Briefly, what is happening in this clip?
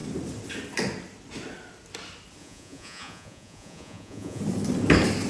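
A cat exercise wheel turning under a Bengal cat's steps: a few light knocks.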